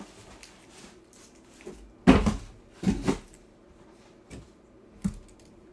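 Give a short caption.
Clear plastic wrapper crinkling as a trading card is handled and pulled out.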